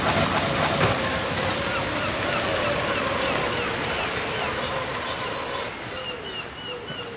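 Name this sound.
harbour ambience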